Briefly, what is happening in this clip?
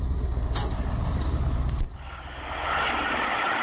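A heavy diesel tractor engine running hard as the tractor fords a river, its note steady and getting louder in the later part, with a few sharp knocks.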